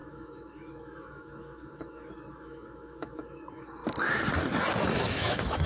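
Steady low hum with a few faint ticks, then about four seconds in a loud rustling and scraping for about two seconds as the phone is handled and pulled away from the microscope eyepiece.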